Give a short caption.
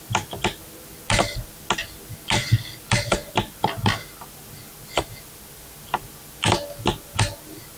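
Keys of a 60% mechanical keyboard pressed one by one with a single finger.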